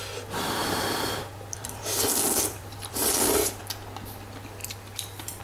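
A person slurping noodles out of a hot, soupy bowl: a softer airy sound first, then two loud slurps about a second apart, followed by a few faint clicks of chewing.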